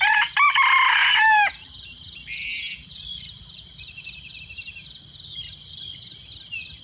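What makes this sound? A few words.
rooster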